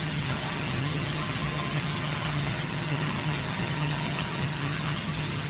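Flank steak searing in hot oil in a pan: a steady sizzle over a low hum.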